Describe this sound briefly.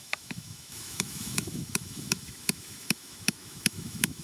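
The back of a hatchet tapping a small wooden peg into hard dirt.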